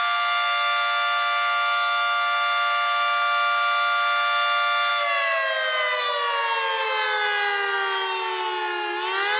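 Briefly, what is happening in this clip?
Federal Signal 3T22 three-phase outdoor warning siren sounding its attack signal.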